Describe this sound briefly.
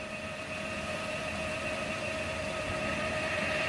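Industrial Hobbies CNC square column mill running a test program without cutting: spindle spinning and table feeding at 40 inches per minute. A steady whine of several tones over a hum, growing gradually louder.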